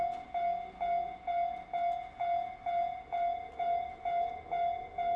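Japanese railway level-crossing alarm ringing, a steady clanging tone repeated a little over twice a second, the warning that a train is approaching.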